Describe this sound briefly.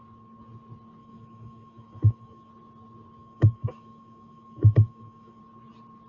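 Steady electrical hum of two held tones, broken by sharp knocks.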